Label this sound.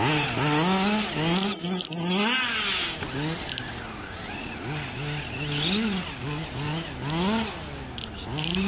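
RC car engine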